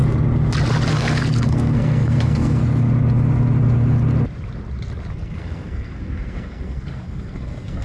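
Steady low hum of a bass boat's motor, with a short burst of noise about a second in; the hum cuts off abruptly about four and a half seconds in, leaving fainter wind and water noise.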